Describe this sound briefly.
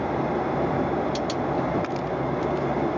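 Steady cabin noise of a Boeing 737-800 in flight, heard from a window seat: engine and airflow noise with a steady low hum, unchanging in level.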